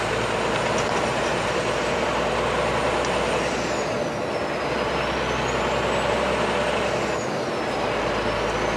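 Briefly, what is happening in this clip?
Steady engine and road noise inside the cab of a Scania truck cruising along a highway, with a faint high whine that wavers slowly up and down in pitch.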